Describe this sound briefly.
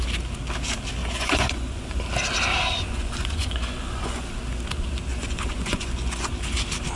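Scattered light clicks, taps and scrapes of split-stone veneer pieces handled by gloved hands and knocked against the stonework.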